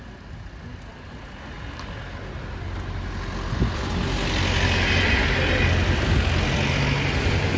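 A motor vehicle's engine hum and road noise growing louder over a few seconds and staying loud through the second half, as a vehicle comes close. There is a short knock about four seconds in.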